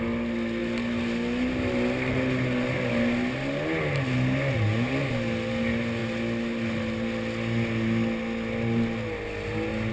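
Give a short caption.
Yamaha SuperJet stand-up jet ski on the move: water rushing and splashing against the hull.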